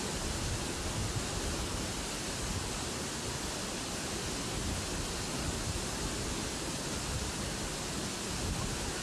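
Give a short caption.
Waterfall pouring steadily: a loud, even rush of falling water with no letup.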